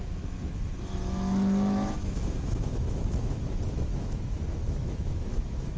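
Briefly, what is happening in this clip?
Wind rushing over the microphone of a moving motorcycle.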